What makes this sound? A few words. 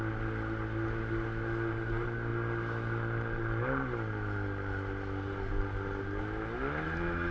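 jet outboard motor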